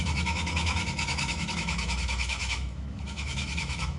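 Whole nutmeg grated on a small handheld metal grater: quick, even rasping strokes, with a short break about three seconds in.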